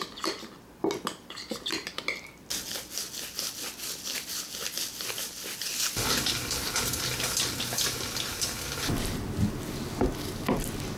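A metal spoon stirring a thick mixture in a glass bowl, clinking and scraping against the glass. About two and a half seconds in it gives way to a steady crackling hiss, with a few sharp knocks near the end.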